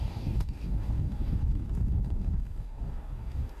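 Gusty wind rumbling on the camera microphone, rising and falling irregularly, with a faint click about half a second in.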